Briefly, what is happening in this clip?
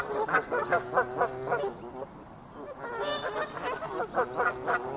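Canada geese calling: rapid runs of short, repeated honks in bouts.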